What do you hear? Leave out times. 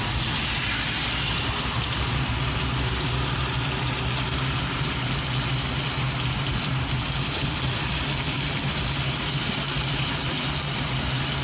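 Inside the canopy of an ELF pedal-electric velomobile moving on a wet, slushy road.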